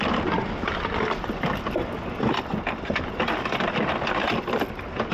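Irregular clicks, knocks and rustling as a rider handles a jet ski moored at a dock while getting on. A few sharper knocks stand out, the loudest just before the end.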